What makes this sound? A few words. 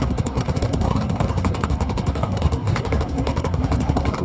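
car engine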